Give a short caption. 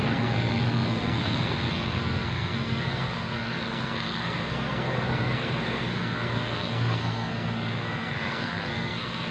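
Corded electric pet clipper running with a steady hum as it shears a small dog's fluffy coat.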